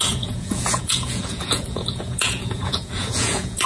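A person chewing a mouthful of crispy chicken sandwich, close to the microphone, with a few sharp wet mouth clicks about a second apart.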